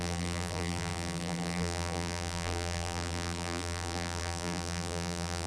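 Cordless random orbital sander running steadily while being pressed onto a wooden plate blank, a constant motor hum over the hiss of the sanding pad.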